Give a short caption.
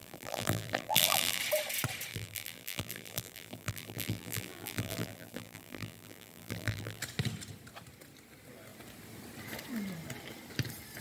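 A football kicked at a small goal on an outdoor court.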